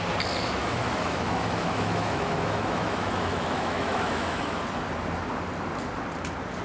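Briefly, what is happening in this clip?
Street traffic.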